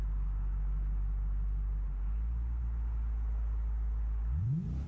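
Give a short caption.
2009 Lexus IS F's naturally aspirated 5.0-litre V8 idling through its quad exhaust.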